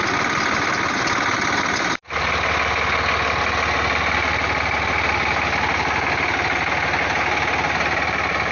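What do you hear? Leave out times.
Sonalika Sikander tractor's diesel engine running steadily, with a heavy low hum.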